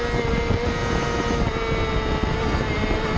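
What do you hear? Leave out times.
Yamaha R6's inline-four engine running at high revs at freeway cruising speed, its pitch holding steady with slow rises and falls and a few brief dips, over steady wind and road noise.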